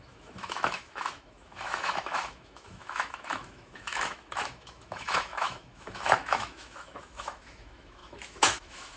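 A 288-cell plastic plug tray pressed down by hand, again and again, into a second tray of seed-starting soil, packing the soil into the cells: a run of short, uneven plastic-and-soil crunches. A sharp click near the end.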